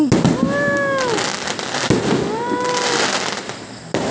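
Aerial fireworks bursting, with a few sharp bangs spread over the seconds. Between the bangs come drawn-out exclamations from onlookers, rising and falling in pitch.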